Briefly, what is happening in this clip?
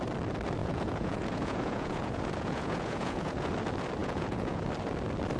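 Strong gale wind buffering the microphone in a steady, loud rumble, over the noise of storm surf breaking against a stone breakwater.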